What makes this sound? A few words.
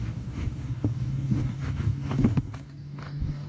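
motor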